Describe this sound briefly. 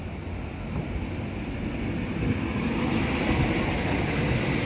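A diesel train pulling out of the station.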